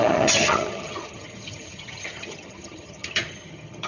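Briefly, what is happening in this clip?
Multi-spindle tapping machine running, its spindle motor humming and coolant spraying.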